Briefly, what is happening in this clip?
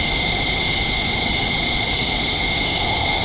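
Night chorus of crickets: a steady, unbroken chirring at two high pitches, with a fainter lower hum beneath.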